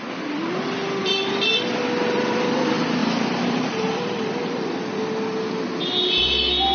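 Road traffic: vehicle engines running and passing, with one engine note rising and falling in pitch over a steady background of traffic noise. Two brief high-pitched chirps come about a second in.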